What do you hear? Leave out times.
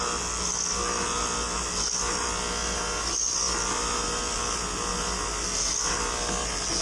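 Electric hair clippers running with a steady buzz while cutting hair.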